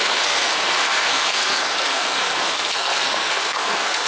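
Fast-flowing river water rushing steadily around an inflatable raft, with a few short splashes from paddles.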